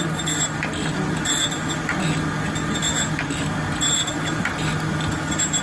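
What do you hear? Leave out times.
Jones & Shipman Model 1400 surface grinder running, its wheel grinding steel discs under flood coolant as the table reciprocates: a steady machine hum under coolant splashing and a grinding hiss that comes and goes as the parts pass under the wheel.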